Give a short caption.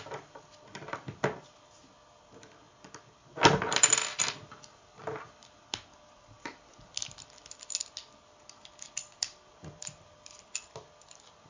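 Plastic K'nex rods and connectors clicking and clattering as they are handled and snapped together by hand. Scattered sharp clicks.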